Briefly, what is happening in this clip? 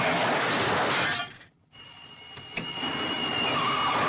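Film soundtrack of cars speeding through a chase.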